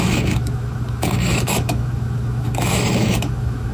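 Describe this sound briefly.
Green felt-tip marker scratching faintly across a small stretched canvas in short, irregular strokes as a flower stem and leaves are drawn, over a low steady hum.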